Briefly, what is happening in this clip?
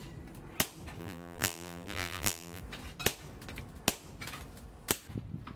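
Hammer blows on a hand-held set tool pressed onto a flat steel blank cut from a chainsaw, resting on an anvil: sharp metal-on-metal strikes at irregular intervals.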